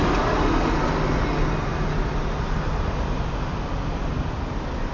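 Steady city street traffic noise, with a passing vehicle's low engine hum fading away over the first two seconds or so.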